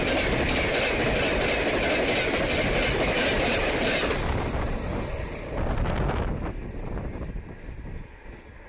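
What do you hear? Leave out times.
Express passenger train of LHB coaches, hauled by a WAP-7 electric locomotive, passing at high speed close by. A low rumble builds as it approaches.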